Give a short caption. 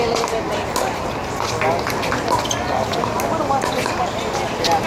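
Many people talking at once across the pickleball courts, with sharp pocks of paddles striking plastic pickleballs scattered throughout.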